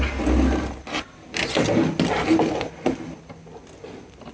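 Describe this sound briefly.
Close handling noise of fingers working stranded wire ends and small parts.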